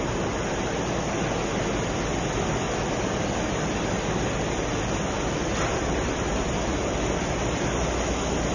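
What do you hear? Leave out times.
Steady, dense noise from machinery on a nail-factory floor. It forms one even wash with a low hum underneath and no separate strokes standing out.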